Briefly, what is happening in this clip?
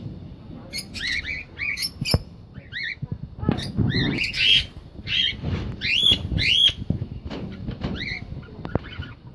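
Small parrots in an aviary, cockatiels among them, calling with many short, arched chirps and squawks that overlap one another. Several bursts of low muffled noise and a single sharp click sound among the calls.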